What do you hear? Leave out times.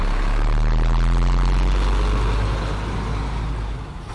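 Heavy dump truck coming up from behind and driving past.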